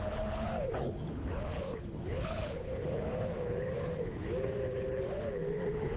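FPV quadcopter's motors and propellers whining as heard from the onboard camera, the pitch swooping up and down with the throttle and dropping sharply about half a second in, over a low rushing noise.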